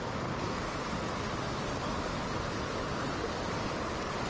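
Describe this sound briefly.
Fast mountain stream rushing over boulders, a steady loud rush of whitewater.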